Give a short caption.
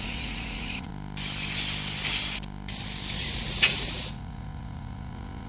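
Hissing, rustling noise in three stretches that start and stop abruptly.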